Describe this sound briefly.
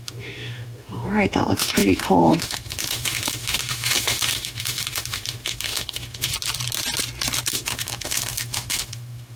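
Crinkling and rustling of plastic packaging as a small zip-top packet of metal bottle-cap sequins is opened and the sequins are handled in a clear plastic sleeve. The sound is a continuous run of small crackles and clicks.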